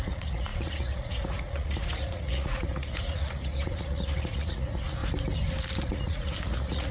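Low, steady rumble of wind on the microphone outdoors, with faint scattered clicks throughout.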